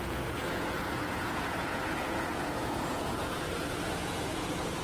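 Busy street traffic noise: a steady, continuous rush of passing vehicles with a faint steady hum underneath.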